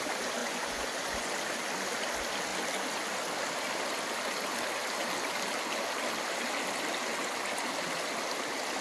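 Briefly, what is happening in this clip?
Shallow river running over a rocky gravel bed: a steady rippling rush of water through the riffles.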